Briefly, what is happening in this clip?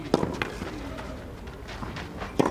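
A tennis rally: rackets strike the ball.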